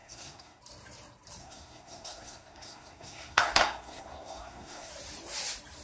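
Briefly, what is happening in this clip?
Small metal tools and parts clinking and tapping as they are handled and set down on a wooden floor.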